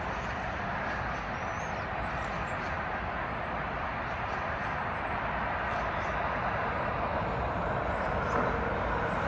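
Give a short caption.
Steady rumbling hum of city traffic.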